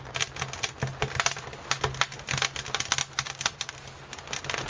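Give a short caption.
Freshly lit wood fire in a woodstove, crackling and popping as the kindling catches: a dense, irregular run of sharp snaps over a low, steady hum.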